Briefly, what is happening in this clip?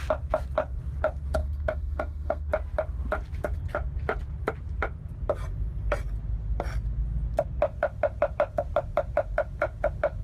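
Steel cleaver mincing garlic on a thick round wooden chopping board.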